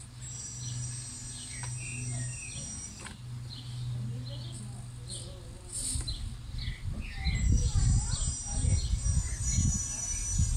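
1:14-scale RC Caterpillar 973 track loader working in loose soil. For the first half its electric drive gives a steady hum and a high whine. From about six seconds in, uneven knocking and scraping of its tracks and handmade ripper in the dirt grow louder. Small birds chirp throughout.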